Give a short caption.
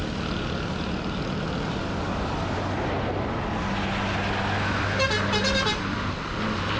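Steady road and wind noise of a vehicle moving through traffic on a wet road.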